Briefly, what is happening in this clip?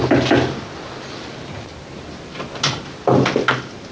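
Footsteps on the office floor.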